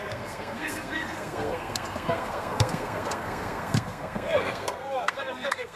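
Distant shouts of football players on an outdoor pitch, with several sharp thuds of the ball being kicked, the loudest about three and four seconds in.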